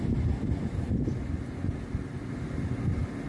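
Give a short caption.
Steady low outdoor rumble with irregular swells and a few faint clicks.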